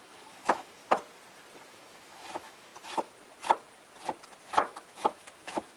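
Chef's knife cutting cucumber into thin strips on a cutting board: about a dozen quiet, uneven knife strokes, each a sharp tap of the blade on the board.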